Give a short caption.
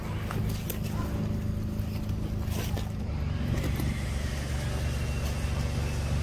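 A steady low hum like a motor running.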